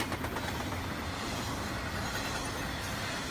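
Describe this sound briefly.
Double-stack intermodal freight cars rolling past, a loud steady rumble of steel wheels on rail with clicks as the wheels cross rail joints.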